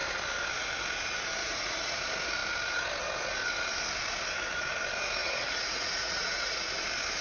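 Handheld embossing heat gun running, a steady rush of blown air with a faint motor whine, heating embossing on a flower. It switches off abruptly near the end.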